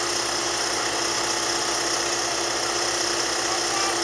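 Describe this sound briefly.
Portable fire pump's small engine running steadily with a constant hum.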